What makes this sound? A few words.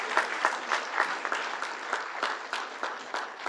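applause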